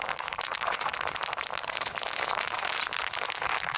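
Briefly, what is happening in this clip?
Bubble wrap popping in a rapid, continuous crackle under a pickup truck's all-terrain tire as it rolls slowly over several layers of it.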